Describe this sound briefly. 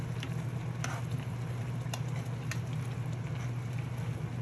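Food sizzling in a hot pan or pot, a steady hiss over a low steady hum.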